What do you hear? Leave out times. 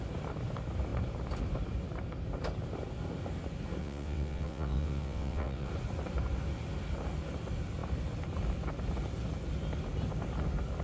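Road and engine noise inside a moving car: a steady low rumble with a haze of traffic sound and scattered small knocks and rattles.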